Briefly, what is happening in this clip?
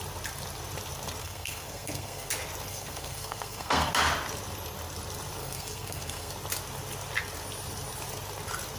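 Eggs being cracked open.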